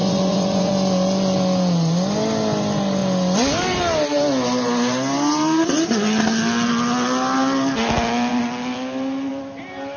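Two drag-racing motorcycles, one of them a turbocharged Kawasaki ZX10R, held at a steady high rev on the start line, then launching about three seconds in. The engine pitch dips and climbs through the gear changes and fades as the bikes run away down the track.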